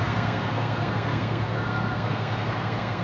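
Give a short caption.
Metrolink commuter train's diesel locomotive running steadily as the train moves through the station, with a steady hum and a thin whine that rises slightly in pitch.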